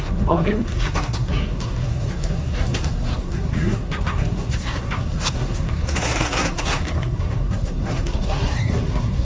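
Meeting-room background with a steady low hum, faint voices and scattered small handling clicks, and a short rustle about six seconds in.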